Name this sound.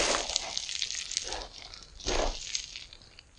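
footsteps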